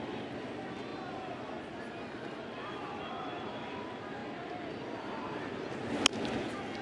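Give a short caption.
Steady crowd chatter filling a baseball stadium.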